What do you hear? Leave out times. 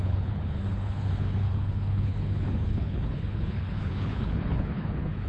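Steady road traffic noise with a low engine rumble that swells and eases as vehicles pass.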